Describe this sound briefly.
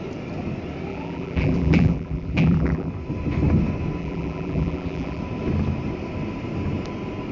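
Subway train running through a station, heard from inside the car.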